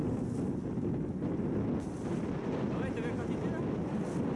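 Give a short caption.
Wind buffeting the microphone over a choppy sea, with waves washing.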